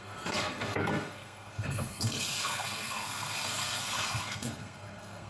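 Two sharp knocks, then a kitchen tap running for about three seconds, drawing more water for the tomato sauce.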